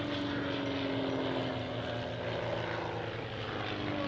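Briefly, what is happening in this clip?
Van's RV-8 light aerobatic plane's piston engine and propeller flying an aerobatic display.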